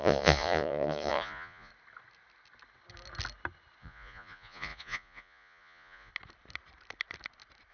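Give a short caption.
RC jet boat splashing through a rapid.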